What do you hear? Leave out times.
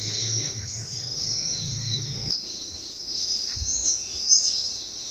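Steady high chorus of insects with birds chirping and calling over it, and scattered scuffs and knocks.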